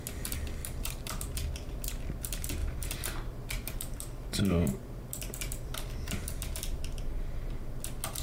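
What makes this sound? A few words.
computer keyboard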